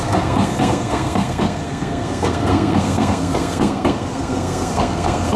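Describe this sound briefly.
Electric commuter train passing close by, its wheels clattering over rail joints in quick irregular clicks over a steady rumble and a faint steady whine.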